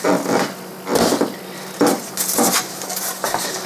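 Foam fuselage of a Skywalker 1900 FPV model plane handled and turned over on a wooden table: about half a dozen short scuffs and knocks of foam against wood.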